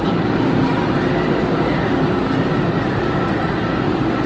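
Steady hum of an Enoden (Enoshima Electric Railway) electric train standing at the platform with its doors open, its onboard equipment running at a constant level with a few faint held tones.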